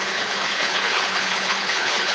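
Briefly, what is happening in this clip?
Coal train hopper cars rolling past at trackside.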